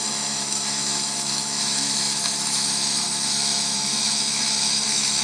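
AC TIG welding arc on aluminium from a Fronius MagicWave 2200, a steady electrical buzz with a high hiss. It grows a little louder toward the end as the arc brightens.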